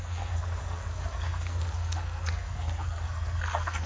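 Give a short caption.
Creek water running and trickling through a small gold sluice box, with a few short splashes as hands work in the water at the sluice, over a steady low hum.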